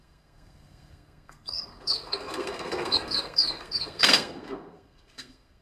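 Spring-roller pull-down projector screen retracting: a rattling, rushing whir with a rapid run of high squeaks for about two and a half seconds, ending in a loud clunk as the screen snaps up into its case.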